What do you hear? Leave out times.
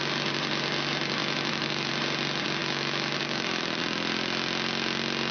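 1950s Caterpillar D6 crawler dozer's engine starting.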